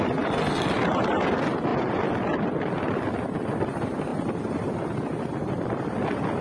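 Steady, loud wind rush on the microphone of a phone riding on a moving motorcycle, with vehicle noise mixed in underneath.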